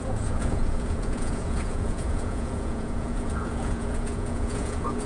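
Cabin noise inside a moving trolleybus: a steady low rumble from the ride, with a steady electric hum running through it.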